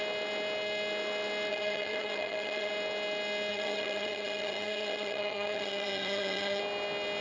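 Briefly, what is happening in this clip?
A model flying wing's motor and propeller whining steadily in flight, heard from the camera on board the plane, its pitch holding nearly constant with small wavers, over a rush of air.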